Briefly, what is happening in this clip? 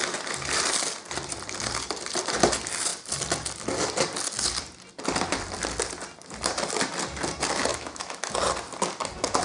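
Crumpled brown kraft packing paper crinkling and rustling as hands dig through it inside a cardboard box.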